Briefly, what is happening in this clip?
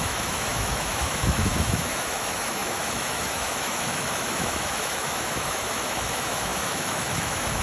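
Steady rush of water splashing down a small tiered rock waterfall into a shallow pool.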